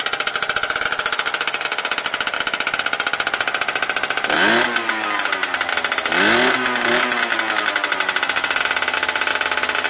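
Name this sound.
motorcycle exhaust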